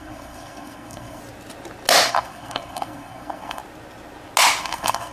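Plastic surprise egg being pried open: two sharp plastic snaps about two and a half seconds apart, with faint crackles of its shrink-wrap label between them.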